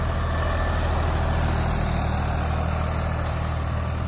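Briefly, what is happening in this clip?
Swaraj 960 FE tractor's three-cylinder diesel engine running steadily under load as it pulls a laser land leveller.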